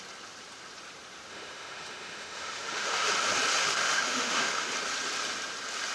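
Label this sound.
ocean waves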